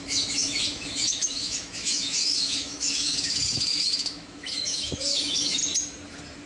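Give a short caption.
A cage of Java sparrows chirping continuously in dense, high twittering, with wing flaps as the birds hop and flutter about. A faint steady low hum runs underneath.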